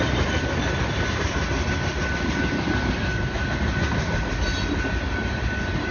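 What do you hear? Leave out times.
Freight train cars rolling past a grade crossing: a steady rumble with the clatter of wheels over the rails. A steady high tone runs throughout.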